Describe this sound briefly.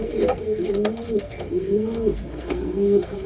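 Pakistani domestic pigeons cooing in a small loft.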